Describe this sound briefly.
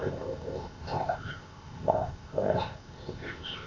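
A stomach grumbling in bubbly gurgles that come and go.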